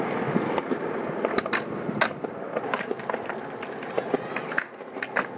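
Skateboard wheels rolling over a concrete skatepark floor, a steady rumble with several sharp clacks. The rumble dips briefly about five seconds in.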